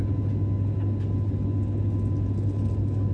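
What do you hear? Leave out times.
Steady cabin noise of an airliner in flight just after takeoff: engine and airflow sound heard from inside, a deep even hum with a faint high steady tone above it.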